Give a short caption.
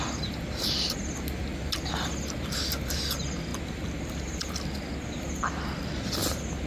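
Close-miked eating sounds: soft chewing and wet mouth and lip clicks, with a few sharp clicks, as roasted fish is eaten from a wooden spoon. Insects chirr faintly and steadily in the background.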